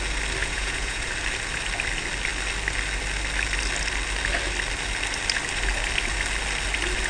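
Jalebis frying in a pan of hot oil as fresh batter is piped in: a steady sizzling hiss with scattered small crackles and pops.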